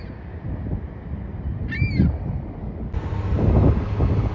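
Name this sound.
bus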